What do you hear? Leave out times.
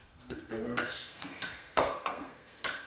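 A metal spoon clinking against the inside of a small drinking glass as eggnog is stirred.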